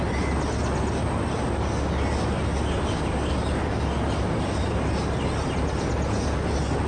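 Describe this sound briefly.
Outdoor ambience.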